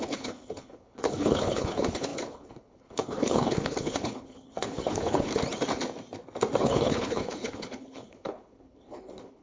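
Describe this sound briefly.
Push mower's recoil starter pulled several times in a row, each pull spinning the engine over with the rope whirring, without firing: it is being cranked for a compression test with a gauge in the spark plug hole.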